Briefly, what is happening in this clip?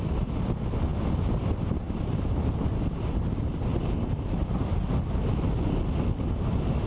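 Steady wind rush over a hood-mounted GoPro's microphone as a 2014 Ford Mustang GT cruises at highway speed, with deep road and drivetrain rumble underneath.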